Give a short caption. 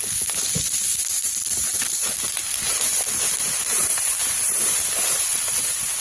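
Wood campfire crackling and hissing, with scattered sharp pops.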